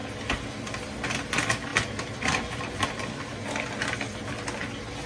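Frozen strawberries being handled: scattered light clicks and knocks at irregular intervals, over a low steady hum.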